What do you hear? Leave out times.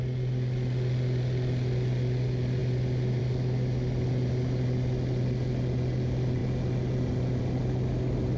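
Piper Chieftain's twin turbocharged six-cylinder Lycoming engines and propellers at takeoff power, a loud steady low drone through the takeoff roll and liftoff.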